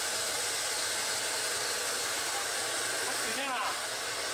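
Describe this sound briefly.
CNC router spindle milling a door panel: a steady whine over the noise of the bit cutting the board.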